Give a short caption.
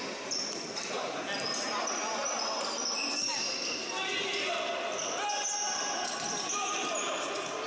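Sounds of an indoor futsal game: the ball being kicked and bouncing on a wooden hall floor in repeated sharp knocks, with players and spectators calling out, all echoing in a large gym hall.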